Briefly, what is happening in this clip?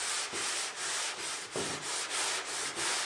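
Sandpaper on a hand sanding block rubbing over a car trunk lid's paint and body filler, in a steady rhythm of quick back-and-forth strokes. This is block sanding to level the panel's highs and lows before primer.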